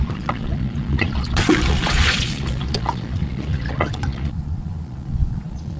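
A splash in the water about one and a half seconds in, lasting under a second, with small drips and ticks of water around it.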